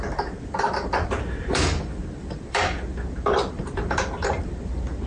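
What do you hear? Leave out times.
Small clicks and taps of gold banana plugs and speaker wire being handled and pushed into an AV receiver's speaker binding posts. The clicks are scattered.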